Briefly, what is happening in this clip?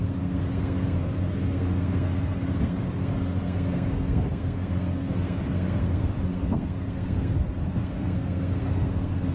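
A harbour ferry's diesel engines running at a steady cruising drone, heard from the stern over the rushing churn of the propeller wake, with wind buffeting the microphone.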